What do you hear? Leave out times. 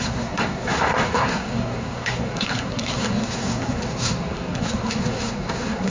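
Hands handling paper cut-outs and a wooden picture frame during decoupage: a few scattered light taps, clicks and paper rustles.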